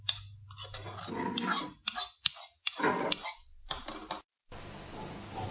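Light clicks and clinks of a metal utensil against steel cooking pots as food is dished up, over a low hum. After a short dropout, quieter room tone with a brief high chirp.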